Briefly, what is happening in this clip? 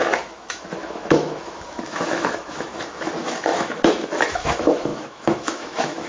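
Utility knife slicing through packing tape and cardboard on a parcel, in short scraping strokes with irregular sharp knocks and clicks as the box is handled.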